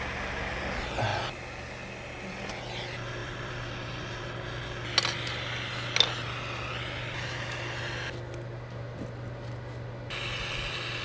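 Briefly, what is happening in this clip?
Jeweller's gas torch hissing steadily as it heats a ring for soldering, the hiss stepping up and down abruptly a few times.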